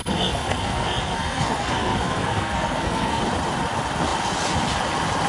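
Motorcycle being ridden along a wet lane: a steady rush of engine and road noise that starts abruptly about a third of half a second in and stops with a cut near the end.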